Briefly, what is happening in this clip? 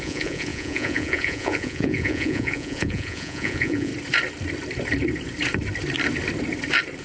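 Water rushing along the hull of an outrigger canoe under way.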